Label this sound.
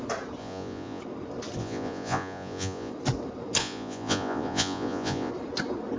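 slime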